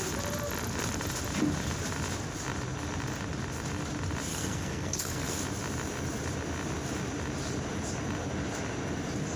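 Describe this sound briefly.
R46 subway car heard from inside as it pulls out of the station and gathers speed into the tunnel: a steady rumble of wheels on rail.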